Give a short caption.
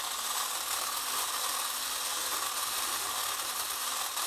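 Handheld immersion blender running steadily, blending oil, honey and vanilla in a glass bowl.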